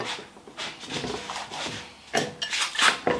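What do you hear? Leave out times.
A breaker bar and socket working the wheel nuts of a VW Beetle's wheel: irregular metal clanks, knocks and scrapes.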